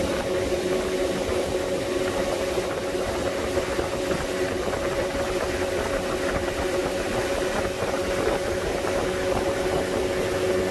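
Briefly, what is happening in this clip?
A boat's engine running steadily at an unchanging speed, while the boat moves to a new fishing spot.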